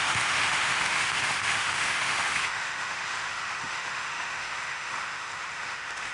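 Audience applauding: a dense, steady clatter of many hands clapping that eases a little about two and a half seconds in.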